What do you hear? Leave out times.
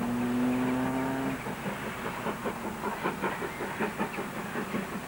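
Steam locomotive working hard with a train of coaches.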